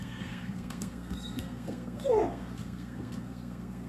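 A short, squeaky vocal sound falling in pitch about two seconds in, over a low steady hum and a few faint clicks.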